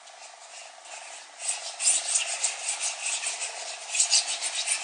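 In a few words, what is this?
paintbrush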